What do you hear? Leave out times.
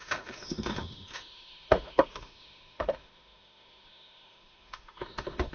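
Plastic cutting plates, a thin metal cutting die and paper being handled and fitted together for die-cutting: rubbing and scraping, with a few sharp clicks and short high squeaks.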